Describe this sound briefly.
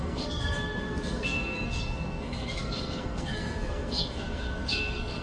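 Wind chimes ringing gently, many clear overlapping tones sounding and dying away one after another, with short bird chirps scattered throughout.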